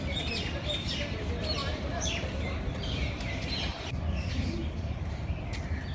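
Many birds chirping together, with quick short calls overlapping throughout, over a steady low rumble.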